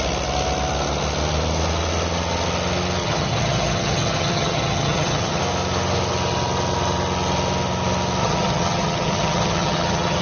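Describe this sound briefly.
Belarus 510 tractor's diesel engine working under load as it pulls a heavily loaded trailer.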